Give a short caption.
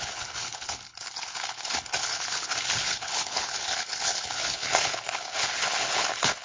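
Clear plastic packaging bag crinkling and rustling as it is handled and opened, with many sharp crackles.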